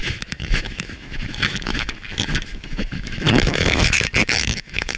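Running footsteps crunching and scuffing on packed snow, an irregular patter of short, sharp steps and knocks, busiest about three and a half seconds in.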